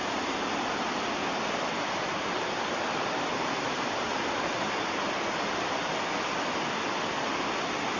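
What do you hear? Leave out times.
Steady rushing of a forest creek tumbling over rocks and small rapids.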